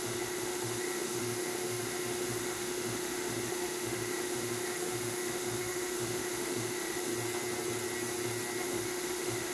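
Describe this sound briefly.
KitchenAid Artisan stand mixer running steadily at a raised speed, its flat beater mixing cookie dough in the steel bowl: an even motor whine with a constant hum.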